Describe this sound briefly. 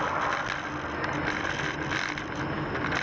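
A moving vehicle: steady road and engine noise with a faint low hum.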